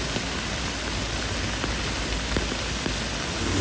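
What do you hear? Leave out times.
Steady rain hissing.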